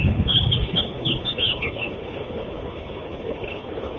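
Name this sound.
bird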